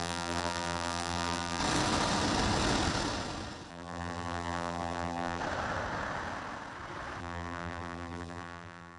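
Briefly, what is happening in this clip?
RS-25 liquid-hydrogen rocket engine firing on a test stand, a steady, loud rushing noise of the exhaust.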